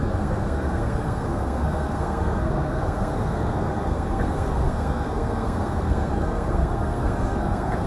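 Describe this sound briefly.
Steady, loud rumbling background noise of an outdoor airfield with a faint steady hum and some crowd voices; a few sharp clicks about half way through.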